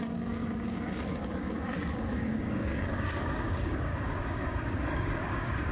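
Fighter jet in flight, its jet engines giving a steady low rumble that grows slightly louder toward the end.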